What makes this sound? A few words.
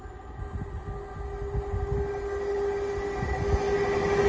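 electric train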